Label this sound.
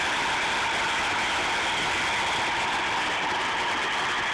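combine harvester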